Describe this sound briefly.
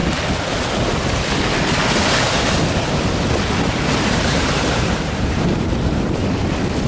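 Wind blowing across the microphone in uneven gusts over the steady wash of water.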